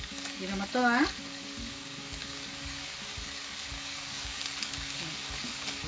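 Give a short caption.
Fried kueh tiaw rice noodles sizzling in a hot pan as they are stir-fried, the spatula clicking and scraping against the pan now and then.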